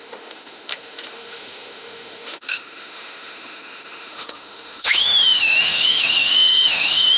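A high-speed power tool runs for about two and a half seconds with a wavering whine, then is released and spins down, its pitch falling away. A sharp click comes earlier, about two and a half seconds in.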